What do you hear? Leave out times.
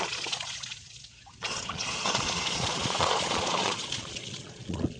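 Splashing and pattering of water thrown out by a homemade 775 DC motor water pump held submerged in a bucket, its jet falling onto wet ground, getting louder and quieter by turns.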